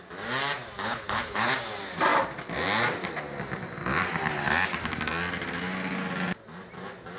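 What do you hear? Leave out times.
Tuned two-stroke 50cc scooter engines, an MBK Booster Spirit with Polini parts among them, revving hard and dropping back again and again as the scooters ride around.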